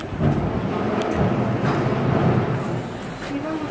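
A woman talking on a mobile phone, her voice fainter than nearby talk, over a steady hum of street noise.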